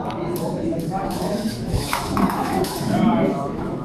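Indistinct voices echoing in a large sports hall, with a few light metallic clicks in the first half second and one about two seconds in, from rapier blades touching.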